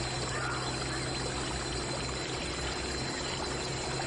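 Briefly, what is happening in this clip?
A thin jet of water from a small homemade pump pouring and splashing onto plastic toy tractors, with a steady faint tone underneath.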